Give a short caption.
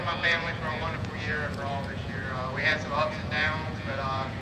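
A person speaking almost without pause, over a steady low background rumble.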